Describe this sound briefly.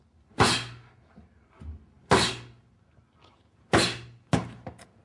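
Uppercuts smacking a leather focus mitt.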